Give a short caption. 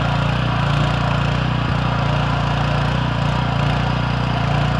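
Kellfri towable backhoe's 9 hp petrol engine running steadily while the backhoe digs.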